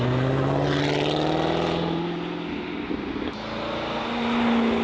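Corvette V8 engine accelerating under load, its note climbing steadily in pitch. The note drops away briefly about three and a half seconds in, then climbs again.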